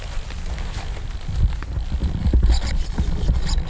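Wind buffeting an action camera's microphone, a heavy low rumble that grows stronger about halfway through, with a few light knocks and rustles as the camera is moved.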